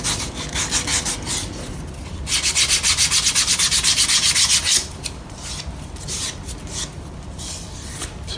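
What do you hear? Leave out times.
Foam-filled sanding stick rubbed quickly back and forth along the cut edge of a leather belt loop, smoothing the edge.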